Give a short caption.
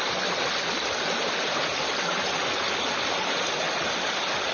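Shallow rocky stream running over stones and a low cascade, a steady rushing, splashing flow of water.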